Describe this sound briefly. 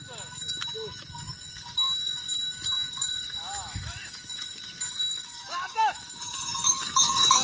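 Sugarcane-laden bullock carts going by, the bullocks' neck bells ringing over the rumble of the carts.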